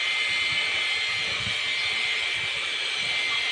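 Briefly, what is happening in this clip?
Small handheld electric air blower running steadily.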